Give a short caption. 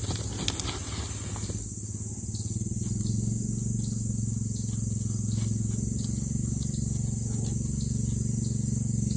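Steady high-pitched insect buzzing.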